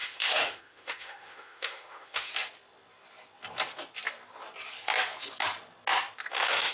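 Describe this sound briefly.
Plastic snap-fit clips of an HP notebook's keyboard deck cracking loose one after another as it is pried off the base. The clicks and snaps come irregularly, in quick dense runs with quieter gaps between.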